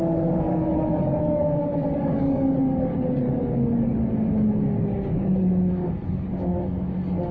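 Trolleybus electric traction drive whining, heard from inside the cabin over the rumble of the ride. The whine falls steadily in pitch over about six seconds as the trolleybus slows.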